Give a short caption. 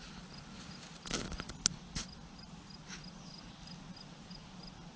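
A dog chewing and crunching on its fresh kill.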